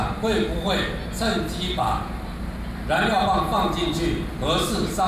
Different professionals are speeches against nuclear power, Zoom H4n+ Soundman OKM II
台北市 (Taipei City), 中華民國, 26 May 2013